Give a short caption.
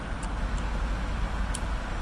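Small plastic Lego pieces being handled and pressed together, giving about a dozen short, sharp clicks at irregular intervals over a steady low hum.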